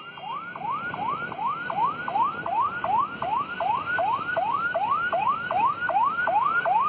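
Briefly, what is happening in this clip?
Emergency vehicle siren sounding in a fast yelp.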